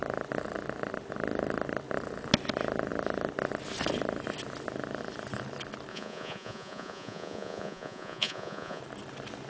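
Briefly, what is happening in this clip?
Domestic cat purring steadily right at the microphone, with a few sharp clicks on top.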